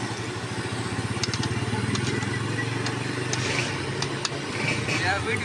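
Pakoras deep-frying in a karahi of hot oil: a steady sizzle over a low steady hum, with a few light clicks of a metal slotted spoon against the pan.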